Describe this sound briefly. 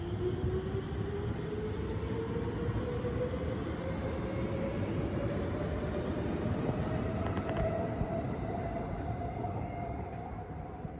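Alstom Movia R151 electric metro train pulling away from the platform.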